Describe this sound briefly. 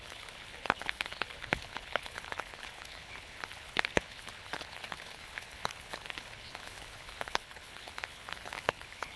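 Rain.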